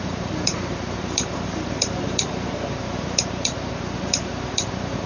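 Eight short, sharp clicks at uneven intervals, from clicking through presentation slides on a computer, over faint room tone.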